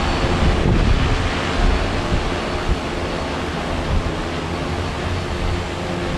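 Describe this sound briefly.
Large hexacopter drone hovering, its six HobbyWing XRotor X6 motors and propellers giving a steady hum.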